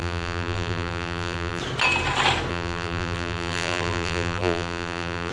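Glass bottle and stemmed tasting glasses clinking and knocking on a glass tabletop as beer is poured, a few sharp clinks with the loudest about one and a half seconds in. A low steady hum underneath stops about four and a half seconds in.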